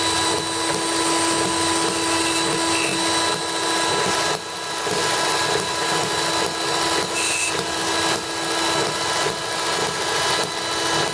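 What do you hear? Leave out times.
Dremel rotary tool running with a steady whine, its cut-off wheel grinding into a small brass pipe with an uneven gritty scraping as the pipe is cut to length.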